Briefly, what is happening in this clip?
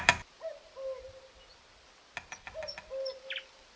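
Great spotted woodpecker tapping on dead wood in sharp, irregular knocks.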